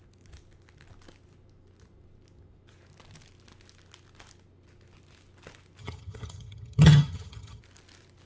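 Plastic bubble wrap around a potted plant crinkling as it is handled and cut open with scissors. Scattered faint crackles are followed by one loud crackle about six and a half seconds in.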